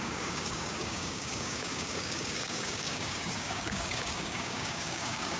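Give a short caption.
Water falling in strands and drips from a mossy rock overhang, splashing steadily onto wet rock and leaves below, with a few faint knocks.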